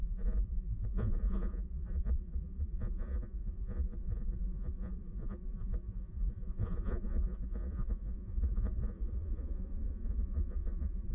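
Car driving along a road, heard from inside the cabin: a steady low rumble of tyres and engine, with frequent short, irregular clicks and knocks.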